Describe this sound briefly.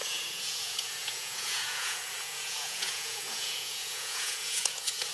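Steady high outdoor hiss.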